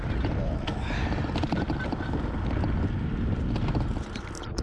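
Wind buffeting the microphone of a camera on a moving bicycle, a steady low rumble, with scattered clicks and rattles from the bike riding over a rough paved path.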